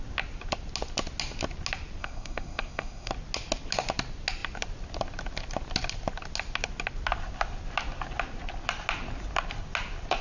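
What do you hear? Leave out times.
Close-miked ASMR clicking and tapping.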